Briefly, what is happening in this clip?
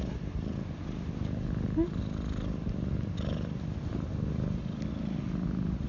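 Kitten purring steadily while being stroked: a low, continuous rumble made of rapid fine pulses.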